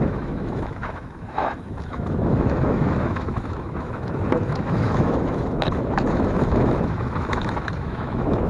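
Wind buffeting the action camera's microphone and a mountain bike's tyres rumbling over a dirt trail at speed, with a few sharp clicks and rattles from the bike over bumps.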